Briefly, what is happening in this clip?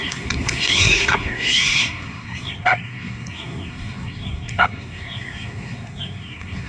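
Parrots calling: an Indian ringneck parakeet and an Amazon parrot giving short squawks and arched whistled calls in scattered bouts.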